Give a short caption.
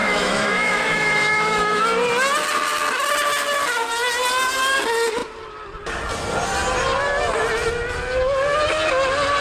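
Formula One car's 2.4-litre V8 screaming at high revs as it launches and accelerates, its pitch climbing in steps through the gear changes, alongside a Yamaha R1M superbike.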